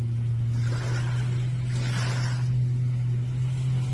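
Watercraft engine running steadily with a loud, even low drone, with water washing and splashing in swells over it.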